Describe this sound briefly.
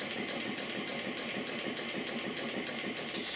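Live-steam model beam engine running fast with a quick, even mechanical beat.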